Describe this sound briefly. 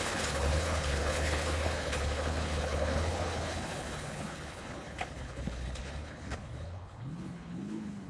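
Engine of a modified off-road Jeep crawling over rocks, holding low steady revs in long pulls with short breaks and one quick rise.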